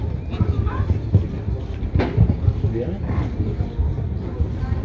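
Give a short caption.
Indistinct murmured voices of nearby people over a steady low rumble, with a few faint knocks.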